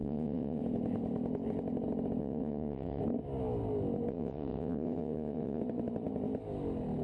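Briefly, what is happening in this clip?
Yamaha motocross bike's engine running at low speed as it is ridden slowly, revs rising and falling with the throttle.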